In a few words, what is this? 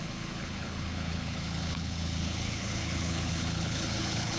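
ride-on mower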